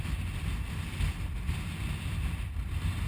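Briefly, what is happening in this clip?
Wind buffeting the microphone: a loud, uneven low rumble with no engine or other distinct sound in it.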